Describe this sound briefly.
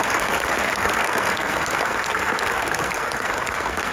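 Audience applauding.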